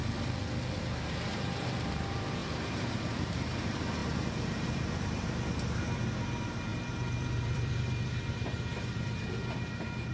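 Motorized toy train running along wooden track: a steady whirring motor hum with the rumble of wheels rolling over the track joints as the cars pass.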